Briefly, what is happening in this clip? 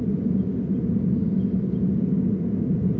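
Steady low rumbling background noise that stays even throughout, with no bird calls standing out.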